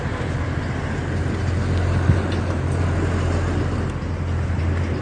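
Outdoor ambience: a steady low rumble, with a single faint tap about two seconds in.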